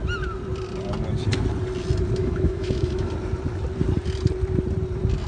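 Boat engine running at a steady hum, with wind buffeting the microphone.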